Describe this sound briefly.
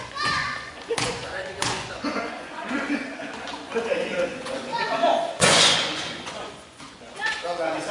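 A basketball bouncing on a sports-hall floor in repeated thuds, with players' voices and shouts in the large hall.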